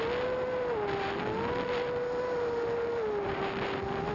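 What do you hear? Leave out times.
Brushless motors and propellers of an ImmersionRC Vortex FPV racing quadcopter whining in flight.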